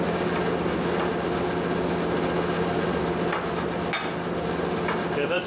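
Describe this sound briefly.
Steel locking C-clamps clicking and clanking against a heavy steel angle and a steel welding table as they are worked open and shut, a dozen or so irregular sharp knocks, over a steady machine hum.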